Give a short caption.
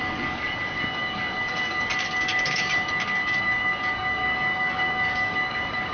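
Dutch automatic half-barrier level-crossing bells ringing steadily as a warning while the barriers are down.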